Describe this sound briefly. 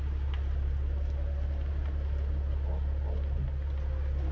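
Tractor-trailer truck running down the road: a steady, deep engine drone under broad road noise.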